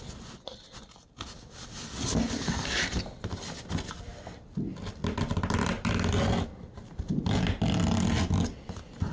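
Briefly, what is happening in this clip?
X-Acto craft knife cutting and scraping through canvas fabric along a wooden frame's edge.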